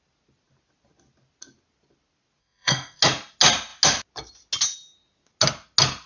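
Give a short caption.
Small metallic clicks and taps of hand tools working screws and nuts on old lathe parts.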